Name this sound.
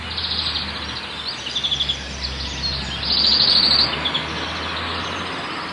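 nature ambience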